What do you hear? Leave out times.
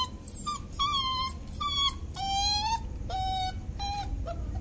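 Puppy whimpering.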